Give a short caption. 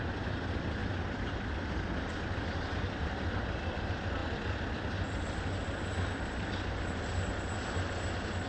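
Horn of a 060-DA (Electroputere LDE2100) diesel locomotive.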